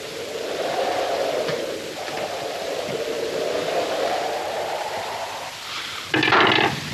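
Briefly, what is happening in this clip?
Radio receiver being tuned: a faint wavering whistle over static that slowly rises and falls in pitch as the dial turns.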